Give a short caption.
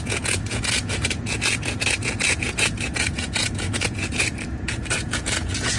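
Handheld salt and pepper grinder being twisted over lobster tails.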